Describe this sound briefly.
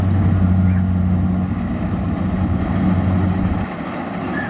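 Kubota DC70 Plus combine harvester's diesel engine and threshing machinery running steadily as it cuts rice, a constant deep hum with a noisy mechanical layer above it.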